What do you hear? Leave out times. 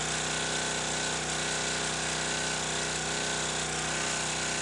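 Small gas engine of a County Line hydraulic log splitter running steadily and evenly.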